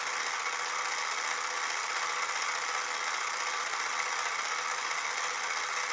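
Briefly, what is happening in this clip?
Mamod SP2 toy steam engine with a belt-driven dynamo, running steadily with a fast mechanical whir.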